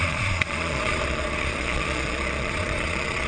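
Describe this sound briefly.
Racing kart engine running hard at speed.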